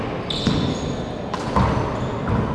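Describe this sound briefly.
Handball rally.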